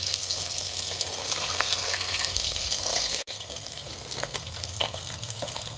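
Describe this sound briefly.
Bata fish sizzling as they fry in hot oil in an aluminium kadai, a steady hiss with spattering crackles and pops.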